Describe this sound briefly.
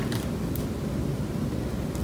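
Punch needle pushed through a flat-woven seagrass basket a few times, each punch a short, soft rustle, irregularly spaced.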